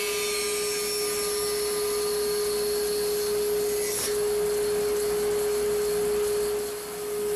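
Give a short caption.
Bandsaw running with a steady hum while its blade cuts through a small wooden block.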